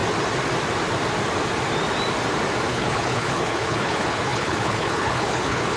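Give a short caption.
River water rushing, a steady, even noise.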